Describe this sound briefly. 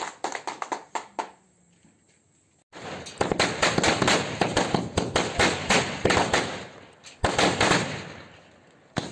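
Strings of firecrackers going off in rapid crackling runs of bangs. A short run comes first.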